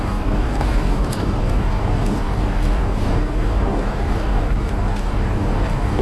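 Steady, loud rumble of road traffic, with a few faint clicks scattered through it.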